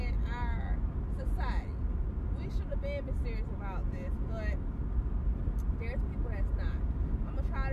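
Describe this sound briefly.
A woman talking almost without pause over the steady low rumble of a car on the road, heard from inside the cabin.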